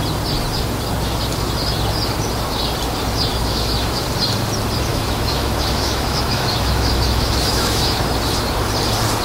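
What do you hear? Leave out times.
Outdoor ambience: many small birds chirping rapidly and high-pitched throughout, over a steady low background rumble.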